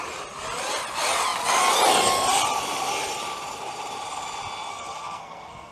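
Traxxas XRT RC truck's electric motor and cooling fans whining as it speeds past, with tyre hiss on asphalt, loudest about one and a half seconds in. The steady whine then fades as the truck drives away down the street.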